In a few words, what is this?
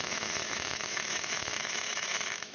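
welding arc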